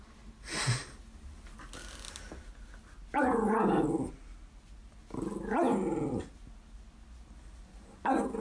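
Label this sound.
dog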